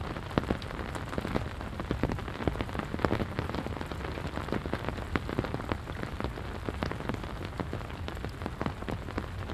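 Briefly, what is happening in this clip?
Steady rain falling, a dense even hiss dotted with many sharp ticks of individual drops landing close by.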